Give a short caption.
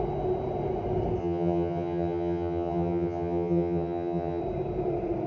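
SMRT C830 Alstom Metropolis metro train running at speed through a tunnel.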